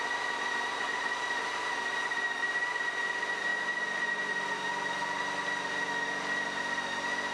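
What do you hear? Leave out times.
BMW K 1600 GT's inline-six engine idling steadily, with a steady high whine over the engine noise.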